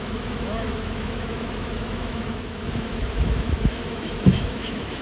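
Dense, steady buzzing of many honeybees flying around the hive stacks. A few dull low bumps come in the second half.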